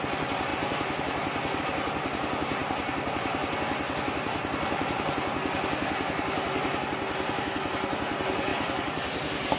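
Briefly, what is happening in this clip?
Engine-driven circular sawmill running steadily as a soft kapok (randu) log is pushed through its large disc blade.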